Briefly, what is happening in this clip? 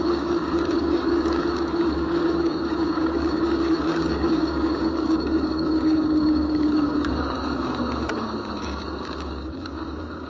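Bicycle tyres humming on an asphalt bike path, with wind rushing over the handlebar camera.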